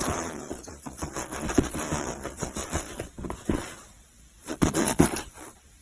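A hand scratching and patting a fabric chair cushion: irregular rustling and light taps, with a few sharper knocks near the end.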